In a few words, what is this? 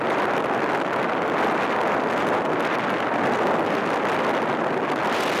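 vehicle wind noise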